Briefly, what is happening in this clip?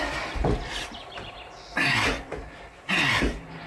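A man breathing hard from the effort of burpees.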